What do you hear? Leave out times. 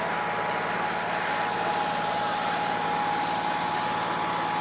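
Farm tractor's diesel engine running steadily, with a steady high whine over it and people's voices mixed in.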